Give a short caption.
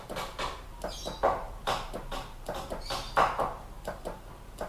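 An irregular series of light clicks and knocks over a steady low hum.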